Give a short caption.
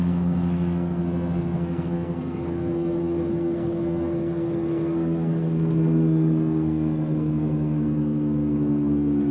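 BMW E46 rear differential whining inside the cabin, very loud.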